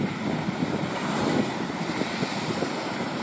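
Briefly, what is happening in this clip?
Ocean surf washing and breaking over rocks, mixed with wind buffeting the phone's microphone, a steady, rough rushing noise throughout.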